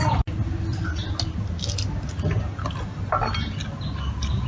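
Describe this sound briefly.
Scattered clicks and crinkles of a metal spoon scooping through a foil-and-banana-leaf packet of grilled fish on a plate, along with chewing.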